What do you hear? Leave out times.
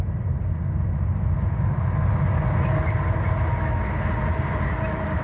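Conrail diesel freight train passing close by.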